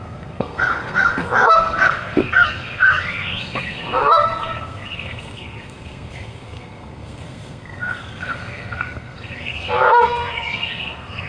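Geese honking: runs of short honks with louder calls about two and nearly four and a half seconds in, a lull, then more honks and a loud call near the end.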